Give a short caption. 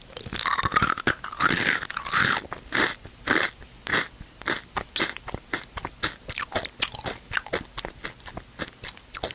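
Crunchy square potato and sweet potato chips being bitten and chewed close to the mouth.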